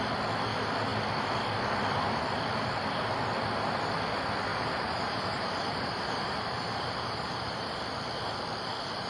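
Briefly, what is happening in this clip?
Steady chorus of night insects over an even hiss.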